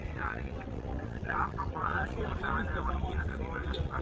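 Voices of several people talking nearby over a steady low rumble.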